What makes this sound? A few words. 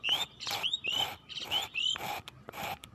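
trowel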